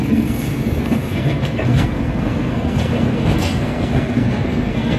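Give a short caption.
Indian Railways LHB passenger coaches rolling past: a steady rumble of steel wheels on the rails, with irregular clicks and clacks as the wheels cross rail joints.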